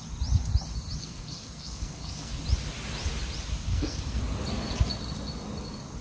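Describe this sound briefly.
Outdoor background noise.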